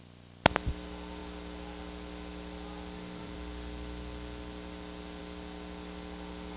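VHS tape playback starting: two sharp clicks less than a second in, then a faint steady electrical mains hum with a buzz of overtones, with no program sound yet.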